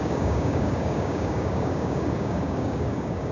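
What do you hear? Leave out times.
Wind and surf on an open shore, a steady rushing noise with wind rumbling on the microphone.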